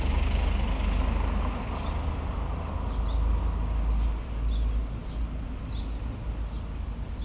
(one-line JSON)
{"title": "Ventspils, Latvia, street corner", "date": "2021-07-14 14:20:00", "description": "standing at the street corner", "latitude": "57.39", "longitude": "21.54", "altitude": "4", "timezone": "Europe/Riga"}